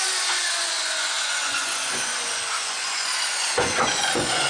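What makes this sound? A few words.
circular saw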